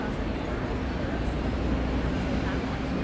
Soundscapes > Urban
AMB Barcelona, Spain busy street, tourist, traffic LR
Barcelona, busy square with tourists, locals and traffic. You can hear someone taking a picture near by and a dove flying away
ambience, barcelona, birds, cars, city, doves, field-recording, people, square, street, traffic